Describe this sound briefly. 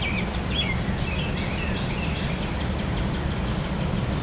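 Dawn chorus: many songbirds singing at once in quick, overlapping chirps and warbled phrases, over a steady low hum.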